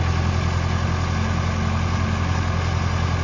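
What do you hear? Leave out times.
Case 580 Super K backhoe's diesel engine idling steadily with a deep, even hum.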